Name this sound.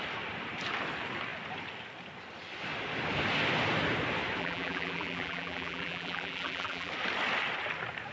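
ocean waves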